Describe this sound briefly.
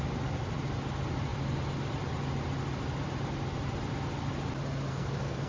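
Helicopter in flight heard from inside its cabin: a loud, steady drone of engine and rotor with a strong low hum, unchanging throughout.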